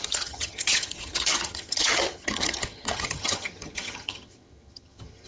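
Foil trading-card sachet crinkling and tearing as it is handled and opened, with a run of crackles that are loudest about one and a half to two seconds in, then die down to faint rustles.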